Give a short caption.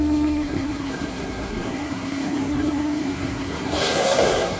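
Pulveriser mill running, grinding ragi (finger millet) into flour, with a steady hum and grinding noise.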